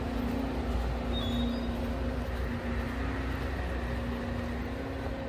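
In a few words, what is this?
vehicle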